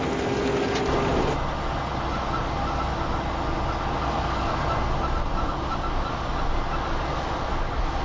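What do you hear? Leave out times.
Heavy farm machinery running steadily: the engines of potato harvesters and tractors in the field.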